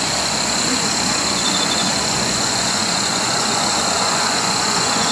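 Steady outdoor ambience: an even hiss with two faint, steady high-pitched tones above it, unchanging throughout.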